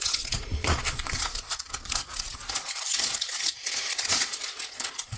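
A thin clear plastic bag holding a plastic model-kit sprue crinkling as hands handle it, in irregular crackles with a sharper one about a second in.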